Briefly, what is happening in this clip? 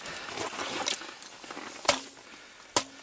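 Handling of a wet fishing setline at an ice hole: scattered rustles, small splashes and clicks.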